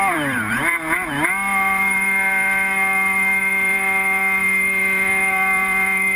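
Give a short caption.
Skywalker 1900 FPV glider's electric motor and pusher propeller running, a steady whine with several tones.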